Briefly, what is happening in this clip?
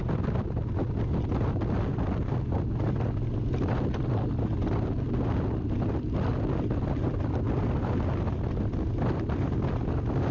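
Heavy wind buffeting on the microphone of a motorcycle riding at steady cruising speed. Under it runs the steady low hum of a Harley-Davidson's V-twin engine.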